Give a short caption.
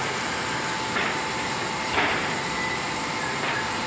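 Wood-Mizer WM3500 industrial band sawmill running, a steady machine hum with a few fixed whining tones.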